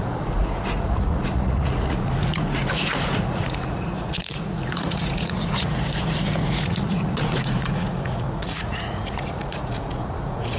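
Small paper-foil alcohol prep pad packets being torn open and handled, giving scattered short crinkles and crackles. A steady low hum runs underneath and shifts in pitch near the end.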